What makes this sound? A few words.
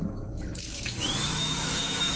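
faucet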